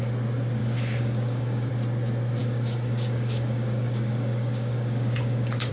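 A steady low hum, with a run of light, sharp clicks and ticks between about one and five and a half seconds in, the last two a little stronger.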